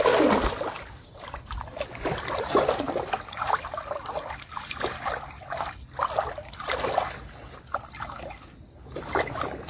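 Shallow water splashing and trickling as a collapsible mesh fish trap is pushed into the shallows and set among water lilies, with wading steps in the water. The loudest splash comes about half a second to half a second in, then smaller irregular splashes and trickles.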